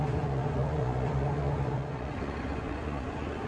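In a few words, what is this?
diesel railcar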